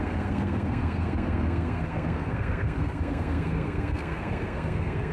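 Wind on the microphone over a steady low rumble of traffic, with a faint engine hum that comes and goes.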